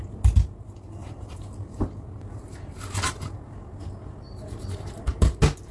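Kitchen knife chopping a raw whole chicken on a wooden cutting board: two sharp knocks about half a second in and two more near the end, with lighter cuts and handling rustle between.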